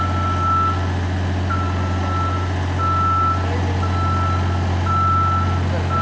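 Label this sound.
boom lift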